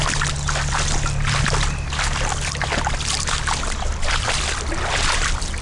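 Gumboot footsteps splashing and sloshing through shallow floodwater on a wet gravel road, two people's steps falling irregularly, over a low steady rumble.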